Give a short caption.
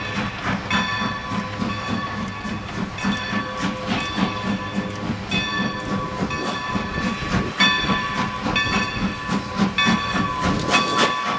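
A steam locomotive working hard with a passenger train, its exhaust chuffing in a steady beat.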